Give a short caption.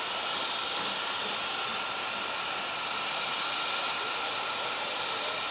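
Steady hiss of steam escaping from the open cylinder drain cocks of a BR Standard Class 4 2-6-4 tank steam locomotive as it moves slowly, with a faint, thin steady tone running through it.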